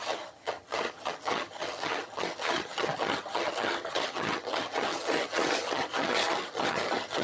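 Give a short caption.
Long-handled push brush scrubbing a wet, soapy carpet in quick, continuous back-and-forth strokes, the stiff bristles rubbing through the lather and pile.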